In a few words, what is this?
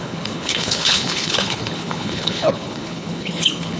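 animal chirps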